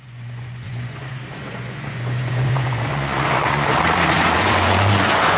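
A motor vehicle drawing nearer: a low engine rumble with a rising wash of road noise that grows steadily louder.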